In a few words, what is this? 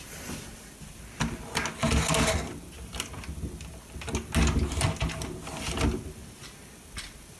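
Lego pieces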